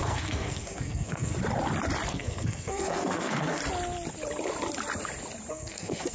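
Kayak paddle strokes: the blade dipping and splashing in calm lake water, the splash swelling about every two seconds.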